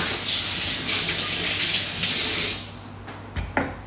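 Kitchen tap running over hands for about three seconds, then turned off; a short knock follows shortly after.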